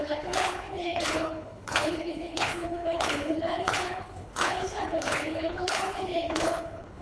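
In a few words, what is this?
singing and clapping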